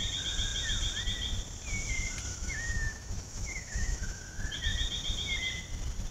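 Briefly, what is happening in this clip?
Tropical forest ambience.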